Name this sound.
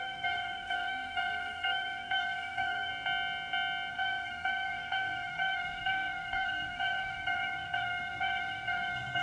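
level crossing bell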